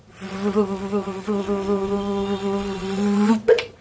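A woman's voice holding one long, steady note for about three seconds, followed by a single sharp click near the end.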